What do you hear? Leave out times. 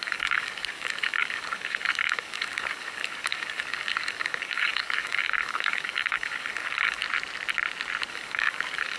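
Weevil larvae scraping and gnawing inside rice grains, picked up by a high-sensitivity vibration recording.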